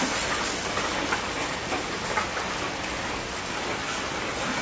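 Sausage sizzling as it fries in a small pot over a soda-can alcohol stove, a steady hiss with a few light clicks from a spoon stirring it.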